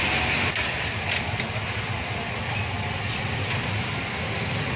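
Deep-fryer oil sizzling over a steady low rumble, with several sharp metal clinks of a wire strainer and utensils against the fryer pot, the loudest near the end.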